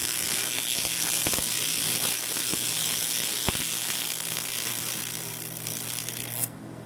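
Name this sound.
TIG welder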